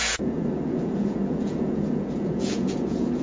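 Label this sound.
gas forge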